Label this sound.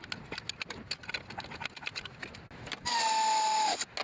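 air ratchet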